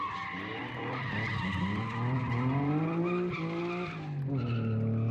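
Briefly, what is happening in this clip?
Drift car sliding with its tyres squealing while the engine revs hard.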